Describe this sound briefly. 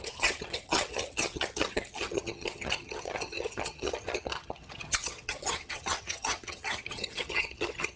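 Close-miked eating of sauce-coated spicy fried chicken.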